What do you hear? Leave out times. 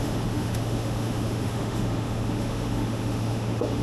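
Steady low hum of running kitchen equipment, with two sharp knocks from work at the cutting station.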